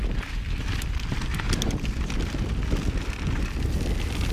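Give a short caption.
Wind buffeting the microphone over the rumble of a mountain bike's tyres rolling fast along a dry, rocky dirt trail, with frequent short clicks and rattles from the bike over the bumps and stones.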